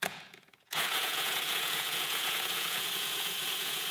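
Food processor grinding rolled tortilla chips (Takis) into fine crumbs: a few short clicks and knocks, then about a second in the motor starts and runs steadily.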